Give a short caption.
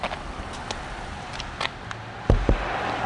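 Car engine idling steadily.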